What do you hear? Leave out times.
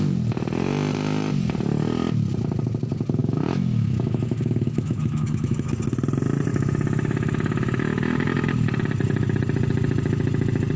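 Suzuki Satria FU 150 single-cylinder four-stroke engine, built with exhaust-profile camshafts on both intake and exhaust, revved over and over, its pitch climbing and dropping with each twist of the throttle. Its sound is called fiercer with these cams.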